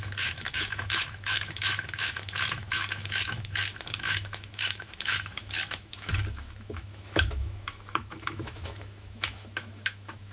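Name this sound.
screwdriver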